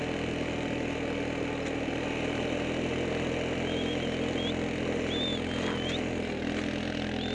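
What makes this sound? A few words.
vehicle engine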